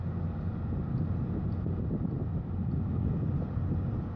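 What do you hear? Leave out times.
Tri-Rail diesel locomotive idling at the platform, a steady low hum, with wind buffeting the microphone.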